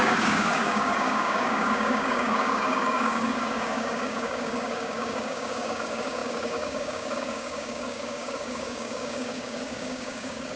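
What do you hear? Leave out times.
Water from a tap pouring in a strong stream into a plastic bucket.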